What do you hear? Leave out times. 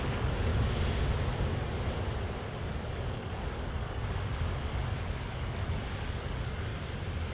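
Sea surf and wind: a steady rushing wash with a heavy low rumble.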